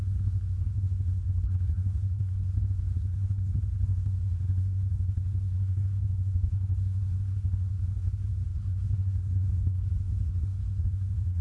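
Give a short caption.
An ATV engine running as a steady, deep drone that does not change in pitch.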